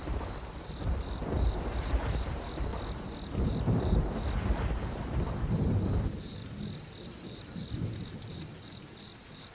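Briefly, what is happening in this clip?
Thunderstorm: thunder rumbling over heavy rain.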